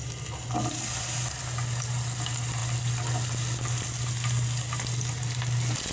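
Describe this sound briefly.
Sliced garlic sizzling in hot cooking oil in a non-stick frying pan.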